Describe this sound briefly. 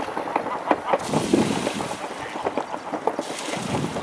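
Outdoor riverbank sound: wind on the microphone.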